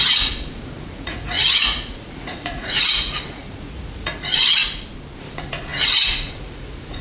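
Kitchen knife blade drawn down a steel honing rod from heel to tip, five strokes on alternating sides. Each stroke is a short metallic scrape, about one every one and a half seconds.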